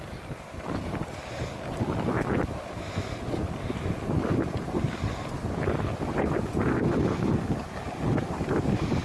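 Wind buffeting the microphone, with irregular dull thuds of a horse's hooves trotting on soft, muddy ground.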